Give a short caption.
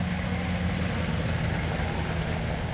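Heavy vehicle engines running low and steady as a slow convoy of a Humvee, a police car and a fire truck rolls past.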